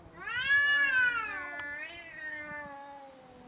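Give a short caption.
Two tomcat-style rivals, a black cat and a brown tabby, yowling at each other in a territorial standoff.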